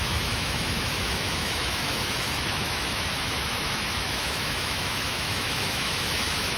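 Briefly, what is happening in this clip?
Heavy rain pouring steadily with a constant hiss.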